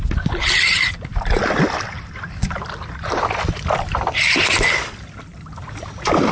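Spinning reel being cranked while fighting a hooked trout, with scattered clicks and three short hissing bursts over a steady wind rumble on the microphone.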